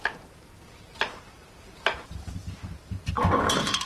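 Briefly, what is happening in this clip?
Cleaver chopping peeled potato and sweet potato on a thick wooden chopping board.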